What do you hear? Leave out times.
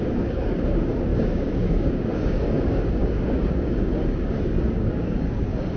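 London Underground Piccadilly line 1973 Stock train running into a tube platform and slowing to a stop: a loud, steady rumble of wheels on rail that slowly fades.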